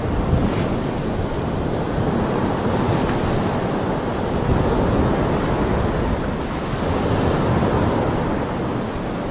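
Steady wash of surf on a sandy beach, with wind rumbling on the microphone.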